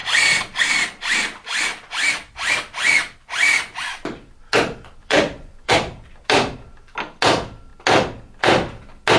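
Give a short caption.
A hammer repeatedly striking wooden pegs, driving them into the mortise-and-tenon joints of a timber roof A-frame.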